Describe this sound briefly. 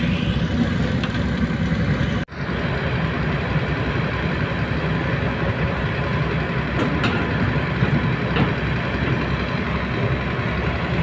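Heavy diesel construction machinery running steadily: a concrete mixer truck, concrete pump and Kobelco hydraulic excavator.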